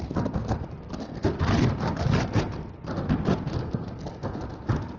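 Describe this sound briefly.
Wind buffeting the microphone on a moving motorcycle: an uneven run of crackling thumps over a low rumble.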